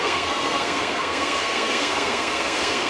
Wil, Switzerland - Afternoon relaxing with chickens and passing trains
Awaiting soundcheck at Gare de Lion, Wil, Switzerland. Recorded on an Audio Technica AT815ST with a m>s setting and later reconnected with Waves S1 Imager plugin.